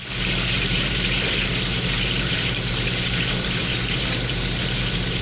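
Reef aquarium's water circulation running: a steady trickle and splash of water, over a low, steady pump hum.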